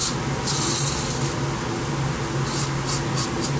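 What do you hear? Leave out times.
Ming Shi 2000S adjustable double-edge safety razor scraping through lathered stubble in short strokes.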